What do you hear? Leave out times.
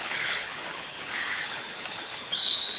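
Tropical rainforest ambience: a steady high-pitched insect drone.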